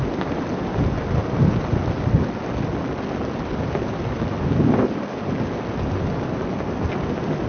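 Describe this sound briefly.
Wind blowing hard across the microphone: a steady rushing noise with rumbling gusts.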